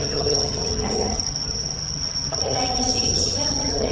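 Crickets trilling in one steady high note, with people talking in the background.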